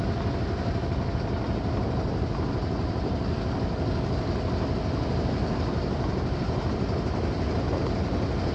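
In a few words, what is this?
boat engine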